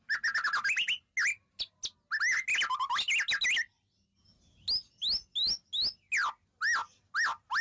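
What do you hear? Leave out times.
White-rumped shama (murai batu) singing: runs of sharp clicking chips broken by bursts of quick whistled phrases and rapid trills, several times over.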